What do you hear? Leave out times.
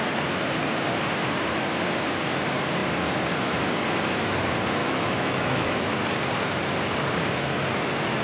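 Small waterfall cascading over rocks, a continuous even rush of falling and splashing water.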